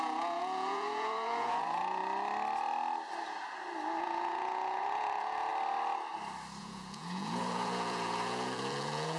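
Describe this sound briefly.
A run of supercars accelerating hard, including a Lamborghini Huracán's V10 and a Jaguar F-Type. Each engine revs up with a rising pitch that drops back at every gear change and climbs again.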